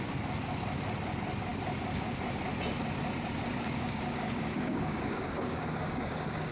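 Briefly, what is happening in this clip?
Vehicle engines running.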